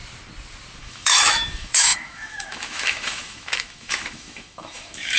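Two sharp clanks of metal cookware, about a second in and again half a second later, followed by small knocks and rustling.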